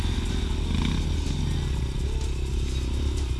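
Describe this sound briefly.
Dirt bike engine running at low revs as the bike picks its way over a rocky, muddy trail, with clatter from the ride.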